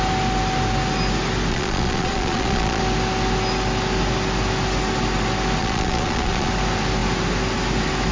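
Laser cutting machine's fans and blowers running: a steady rushing hiss with a constant two-tone hum.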